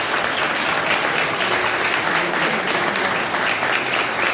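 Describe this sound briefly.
A small seated group applauding, with dense, steady hand-clapping throughout.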